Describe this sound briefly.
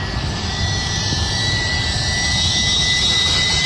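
Small electric RC model plane (E-flite Champ S+) flying overhead, its motor and propeller making a steady high whine that wavers slightly in pitch.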